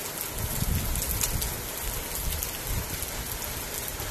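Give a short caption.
Heavy rain falling steadily, an even hiss throughout.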